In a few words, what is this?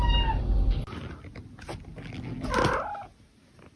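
cat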